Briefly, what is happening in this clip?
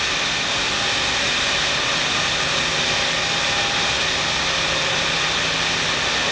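Steady factory-floor noise of running machinery and ventilation: a continuous hum and hiss with several constant tones.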